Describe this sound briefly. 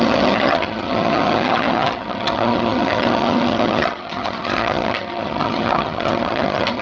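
Doosan DX180 LC crawler excavator's diesel engine and hydraulics running under load, the engine note dipping briefly a few times, with irregular sharp knocks and clatters throughout as the machine works.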